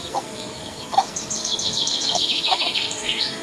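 Chickens clucking in short, scattered notes, with high chirps and a fast trill of small birds above them through the middle.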